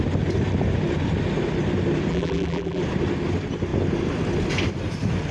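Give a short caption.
Engine running steadily with a low, even hum, with a few sharp knocks and clanks over it.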